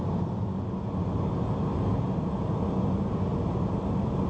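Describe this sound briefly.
Cabin noise of a de Havilland DHC-3 Otter floatplane in cruise: a steady, loud drone of engine and propeller with a low hum.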